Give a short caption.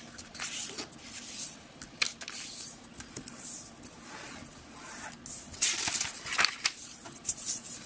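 Sheet of paper being folded and creased by hand.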